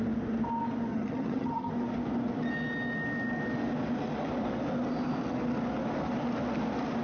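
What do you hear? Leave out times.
Racing outboard motors on the kyotei boats running at full throttle as the field races past, several engines blending into one loud, steady drone that shifts a little in pitch.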